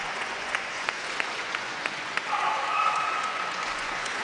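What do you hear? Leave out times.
Ringside crowd applauding a dog as it is presented.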